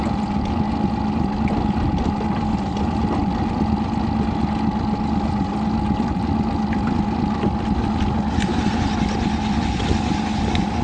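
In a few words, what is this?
boat motor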